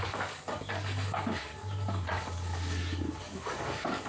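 Goats in a pen: the end of a goat's bleat right at the start, then scattered light knocks and scuffs of movement, a few sharper ones near the end. A low hum comes and goes underneath.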